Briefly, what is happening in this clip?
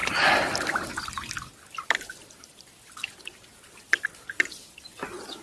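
Water dripping off a wet fishing line into a lake as it is hand-hauled.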